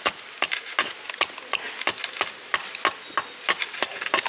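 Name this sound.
hand drill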